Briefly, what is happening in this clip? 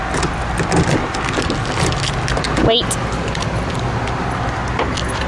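A bunch of keys jingling in the hand with scattered light metallic clicks as a car door is unlocked and opened, over a steady low rumble.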